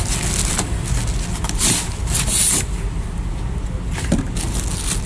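Clear plastic packaging crinkling and rustling as it is handled in the printer's carton, loudest in two bursts about one and a half to two and a half seconds in, over a steady low rumble.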